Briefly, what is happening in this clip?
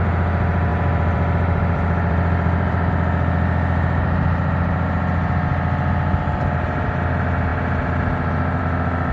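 Mercedes-Benz Unimog U2150L truck's diesel engine idling steadily.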